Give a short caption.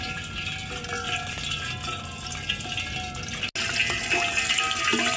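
Hot cooking oil sizzling in a wok, with a metal spatula scraping and tapping against the pan. In the last part, chopped garlic is frying in the oil as it is stirred, with many short taps of the spatula.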